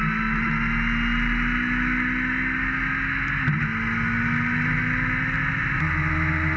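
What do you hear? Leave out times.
Open-wheel race car's engine at racing speed with road and wind rush underneath.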